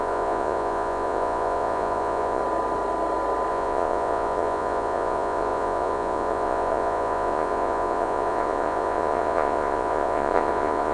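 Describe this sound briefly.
A steady hum and hiss with a faint constant tone.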